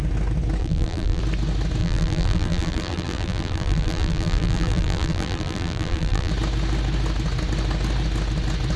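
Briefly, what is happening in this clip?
A 454 cubic-inch big-block Chevrolet V8, fuel-injected with a Holley Sniper EFI and breathing through Hedman headers, running steadily at idle with a low exhaust rumble.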